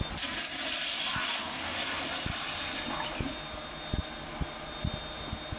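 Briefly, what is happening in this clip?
Commercial wall-hung toilet flushing through its flush valve. A whistle rises as it opens.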